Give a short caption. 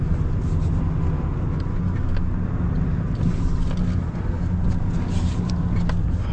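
Knocks and clicks of a truck door and handling.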